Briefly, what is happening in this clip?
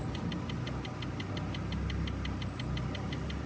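Semi truck's diesel engine running while driving, heard from inside the cab.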